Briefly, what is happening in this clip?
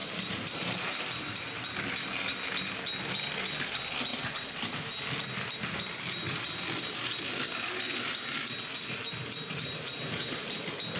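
Battery-powered Plarail toy train running on plastic track: a small electric motor whirring steadily, with a constant fine clicking and rattling of the wheels on the track.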